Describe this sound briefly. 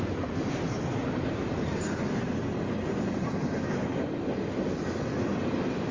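Double-stack intermodal container cars (TTX well cars) rolling past close by: loud, steady rolling noise of steel wheels on the rails, with repeated clicks.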